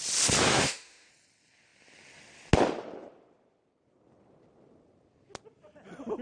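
A firework rocket launching with a rising whoosh that lasts about a second, then a loud bang about two seconds later as it bursts, with a short fading tail. A sharp click and a few scattered knocks follow near the end.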